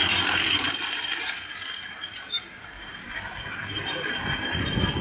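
Metal rollers of a long roller slide clattering and clinking under a rider sliding down. The clatter is loudest for the first two and a half seconds, then drops, with a lower rumble building near the end.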